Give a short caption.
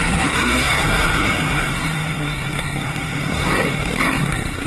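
Dirt bike engine revving up and down as it rides a rough dirt trail, heard from a helmet camera.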